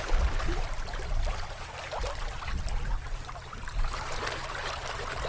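Water rushing and splashing in a sailboat's wake, a steady, grainy hiss with small crackles, over a low, uneven rumble.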